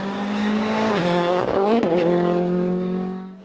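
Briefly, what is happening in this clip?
Two Ford Fiesta rally car engines passing one after the other, revving hard with the pitch climbing and dropping sharply several times at lifts and gear changes.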